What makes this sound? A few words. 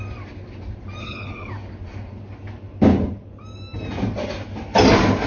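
kitten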